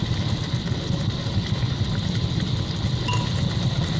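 Tomato sauce with garlic and olive oil simmering faintly in a pan over a gas flame, a soft even bubbling and sizzling. A short click about three seconds in and a knock near the end.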